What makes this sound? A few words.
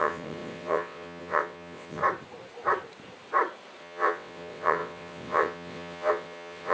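dog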